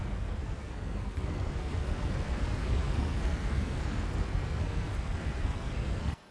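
Loud rushing of a large waterfall and its plunging whitewater, a dense rush with a heavy low rumble. It cuts off suddenly about six seconds in, leaving a much quieter steady rush of the falls heard from a distance.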